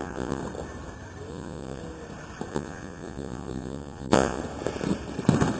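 Scattered firecracker and firework bangs: a sharp one just after the start, a single pop near the middle, then a cluster of several bangs from about four seconds in, the first of them the strongest.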